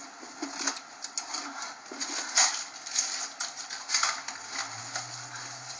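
A string of irregular rustles and clicks, as of handling and movement, with a faint steady low hum coming in about four and a half seconds in.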